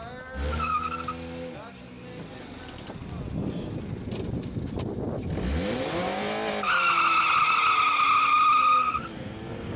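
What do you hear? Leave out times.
An old Honda Accord's engine revving up and down in several bursts.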